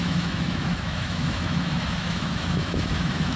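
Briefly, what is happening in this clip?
Kubota DC-70 combine harvester's diesel engine and threshing machinery running steadily while it cuts rice, growing gradually louder as it approaches.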